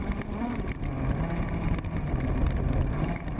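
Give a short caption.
Radio-controlled off-road buggy heard from its own chassis-mounted camera while driving on dirt: its motor rises and falls in pitch with the throttle over a constant rattle and rush of the chassis and ground.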